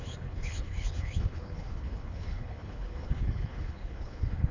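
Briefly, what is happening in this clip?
Outdoor wind rumbling and buffeting on the microphone.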